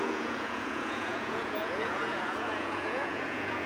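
Steady road traffic noise, with faint voices in the distance.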